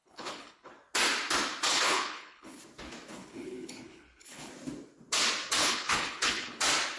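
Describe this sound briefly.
Interlocking plastic Ribtrax Smooth Pro garage floor tiles being snapped and knocked together into place: irregular groups of sharp knocks and clicks.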